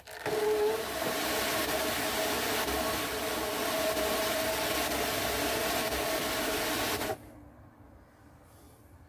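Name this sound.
drum carder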